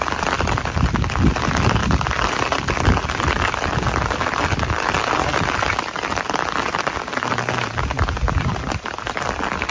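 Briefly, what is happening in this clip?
Steady rain falling and pattering on surfaces, with occasional low rumbles.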